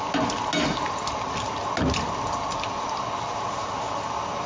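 A thick vegetable curry in coconut cream simmering in a frying pan with a steady hiss, as a spatula is stirred through it and knocks against the pan three times in the first two seconds.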